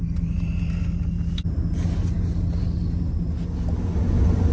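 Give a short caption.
Pickup truck driving on a dirt road, heard from inside the cab.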